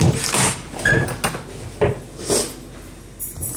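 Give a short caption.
A table knife scraping butter across a toasted cinnamon raisin bagel, with scattered clicks and taps of the knife and plate.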